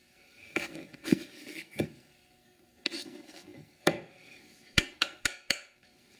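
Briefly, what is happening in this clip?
A quarter-cup measure scooping flour and tipping it into a bowl.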